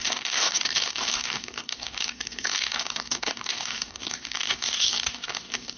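Plastic blister packaging and a foil trading-card pack crinkling and crackling as they are twisted and pulled open by hand, with the loudest crackles near the start and again about two and a half seconds in.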